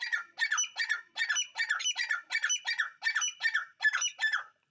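Grey francolin calling: a fast run of about a dozen harsh, high-pitched notes, evenly repeated, stopping shortly before the end.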